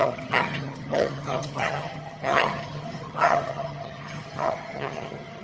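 A pit bull and a Bernese mountain dog wrestling, with short barks coming about once or twice a second.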